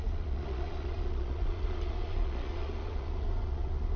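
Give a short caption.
Diesel engine of a Stryker-based Sgt Stout air defense vehicle idling, a loud steady low drone.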